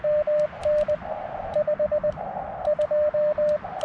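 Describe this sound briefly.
Morse code (CW) signal heard through a ham radio receiver's speaker: a single steady tone keyed in dots and dashes, with the hiss of the receiver's narrow filter filling the gaps between characters.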